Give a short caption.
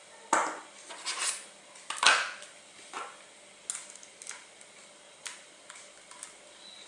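Small metal parts clinking and clicking as a laptop hard-drive bracket and its screws are handled with a screwdriver.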